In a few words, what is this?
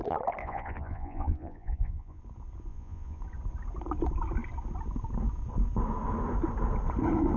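water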